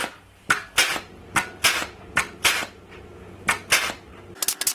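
Pneumatic joggler (air panel flanger) stepping the edge of a steel car-body repair panel: a series of sharp air-driven clacks, roughly one or two a second, then a quicker run of lighter clicks near the end.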